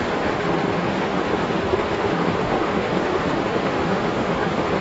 頂草南, 埔里鎮桃米里, Taiwan - Sound of water
Sound of water
Zoom H2n MS+XY